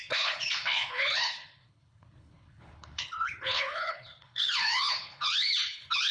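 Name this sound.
parakeet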